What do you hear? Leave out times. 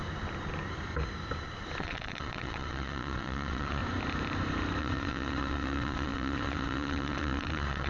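Motorcycle running along a road with tyre and wind noise.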